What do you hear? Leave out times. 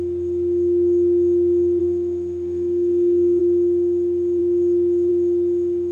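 Crystal singing bowls sounding long, steady tones that pulse slowly in loudness as they are played with a mallet.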